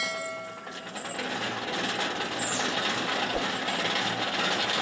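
A ringing metal clang from the steel pipe and rig fittings, which fades over about a second. It is followed by the steady running of the borewell rig's engine and winch as it hauls the column pipe up, growing slightly louder.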